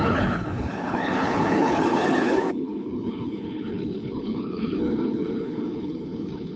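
Steel roller coaster train rumbling steadily along its track as it passes. For a few seconds in the middle the sound turns dull and muffled, then clears again.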